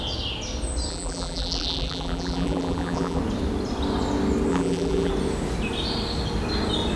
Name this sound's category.
Soundscapes > Nature